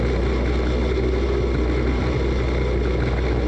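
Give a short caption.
Dirt-track race car's engine running steadily at low revs, heard loud from inside the cockpit, with no revving.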